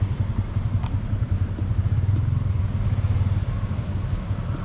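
Steady low rumble of a motor vehicle running, with a faint click about a second in.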